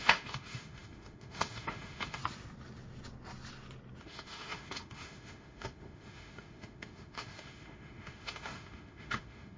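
Paper pages of a sketchbook being turned and smoothed flat by hand: irregular rustles and flaps of paper, the sharpest about half a second in.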